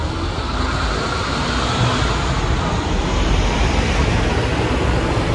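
City bus engine running close by: a steady low rumble that grows louder about a second in and then holds.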